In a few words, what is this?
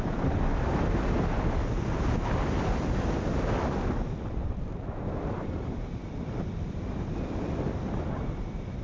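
wind noise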